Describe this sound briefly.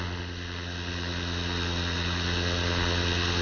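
Electric FlyWing FW450 V3 RC helicopter spooling up.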